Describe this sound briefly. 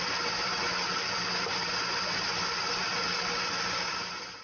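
Atlas 618 metal lathe running while it takes a light finishing cut in aluminum under slow motor-driven power feed.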